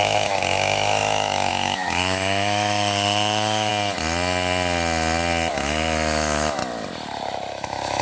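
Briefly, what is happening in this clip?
Stihl MS 070 two-stroke chainsaw cutting a large tree trunk under full throttle.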